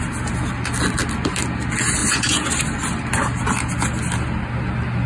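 A picture-book page being turned by hand: faint paper rustles and light taps, the loudest about two seconds in, over a low steady hum.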